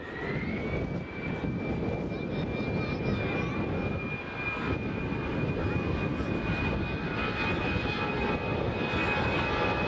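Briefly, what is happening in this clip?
Air France Airbus A318's twin CFM56 turbofan engines spooling up for takeoff.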